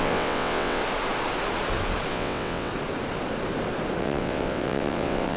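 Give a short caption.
Surf breaking and washing steadily on an open ocean beach, a continuous loud rush of waves.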